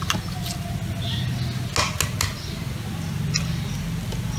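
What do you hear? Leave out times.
Cut long beans clicking and rustling as fingers handle them in a stainless steel bowl, with a few sharp taps as eggs are cracked and broken open over the beans. A low steady hum runs underneath.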